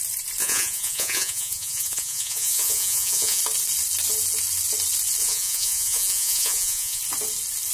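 Chopped onion sizzling as it hits hot mustard oil in a pan with whole spices, stirred with a metal spoon. A few sharp spoon clinks in the first second or so, then a steady loud sizzle from about three seconds in, with light scrapes and ticks of the spoon on the pan.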